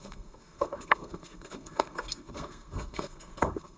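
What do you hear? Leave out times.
Scattered small metallic clicks, taps and rattles of hands fitting a brass PEX tee and crimp rings onto red PEX tubing and working a hand PEX crimping tool, coming in short bursts with brief quiet gaps.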